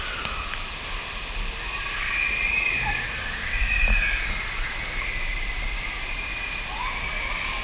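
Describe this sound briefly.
Lazy-river water sloshing and hissing around a floating waterproof action camera, with distant voices calling out and a few low thumps.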